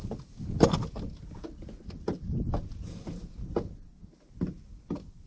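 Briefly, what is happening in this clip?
Irregular knocks, taps and rubbing very close to the microphone over a low rumble, about a dozen sharp knocks in all: handling noise from a hand holding up a crappie in a fishing boat.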